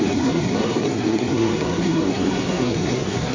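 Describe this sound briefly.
RC model airplane's motor and propeller running steadily in flight, heard from on board under heavy wind rush.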